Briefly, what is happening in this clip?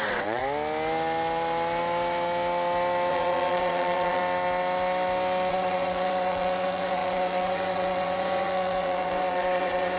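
Two-stroke Bosco brush cutter with a tiller attachment working soil, its engine revved up from idle and let back down several times.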